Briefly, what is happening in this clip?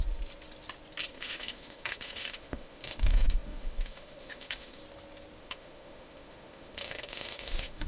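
Steel trowel scraping and smoothing gritty sand-and-cement deck mud.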